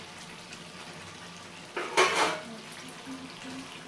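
Steel spoon stirring and scraping thick carrot halwa in a frying pan, with a loud clatter about two seconds in as a steel plate is set down on the stovetop.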